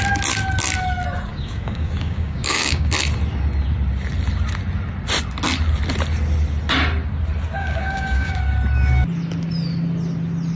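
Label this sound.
rooster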